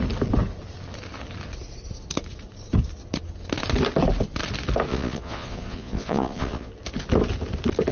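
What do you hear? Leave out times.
Dyed chalk blocks being crushed and crumbled by hand into powder, with a run of irregular crunches and soft squeezes.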